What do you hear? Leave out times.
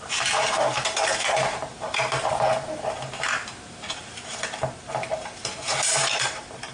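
Hands handling and pressing a canopy onto a carbon-fibre FPV quadcopter frame: irregular bursts of rustling and rubbing with light clicks and taps, separated by brief quieter pauses.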